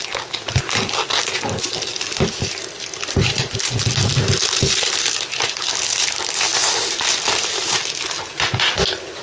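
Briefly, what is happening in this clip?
Cellophane shrink-wrap being picked at, torn and peeled off a plastic Blu-ray case. Scattered crackles and crinkles run throughout.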